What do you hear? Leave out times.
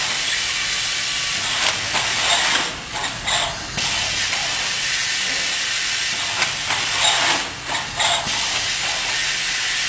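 Automated pick-and-place packing line running: a steady machine hiss.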